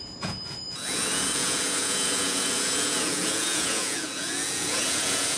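Cordless drill driving a screw up through a wooden board into a ceiling stud, the motor running for nearly five seconds with a whining pitch that dips midway and then rises again. A few small clicks of handling come before it starts, about half a second in.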